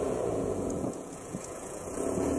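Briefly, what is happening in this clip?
Four-wheel drive's engine heard from inside the cab while driving on a sandy track, revving up and down with the load.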